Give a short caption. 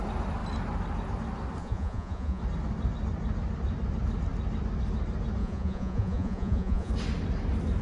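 Diesel freight locomotive rumbling, slowly getting louder.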